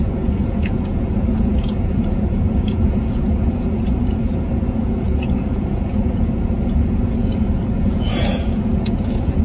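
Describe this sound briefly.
Steady low rumble of a vehicle's idling engine, heard from inside the cab, with faint scattered clicks of someone chewing a burger.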